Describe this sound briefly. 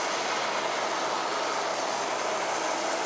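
Rostselmash Vector 420 combine harvester at work cutting and threshing grain, heard from on the machine: a loud, steady mechanical din of the diesel engine, header and threshing drum.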